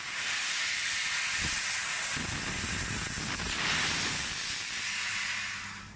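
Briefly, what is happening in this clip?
AKJ1390F fiber laser cutting machine cutting 2 mm aluminium sheet: the cutting head hisses loudly with its high-pressure assist gas jet.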